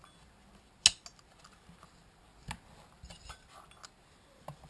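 Small metal clicks and clinks from a Stihl chainsaw's chain-brake parts as the hand guard and its lever are pressed sideways into place, with one sharp click about a second in and a few lighter taps after it.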